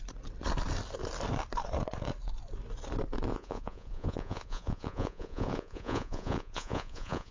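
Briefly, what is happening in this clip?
Crushed ice, pressed into a lump, being bitten and chewed: rapid, unbroken crunching.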